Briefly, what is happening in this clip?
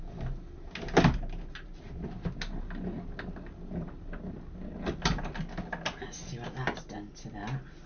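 Irregular clicks and knocks of plastic cutting plates and an embossing folder being handled and run through a hand-cranked Big Shot die-cutting machine.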